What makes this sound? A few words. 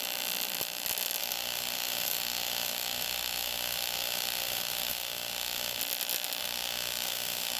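TIG welder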